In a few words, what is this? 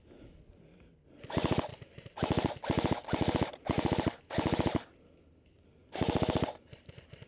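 airsoft rifle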